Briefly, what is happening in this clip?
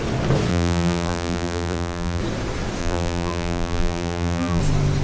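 Busy city street ambience.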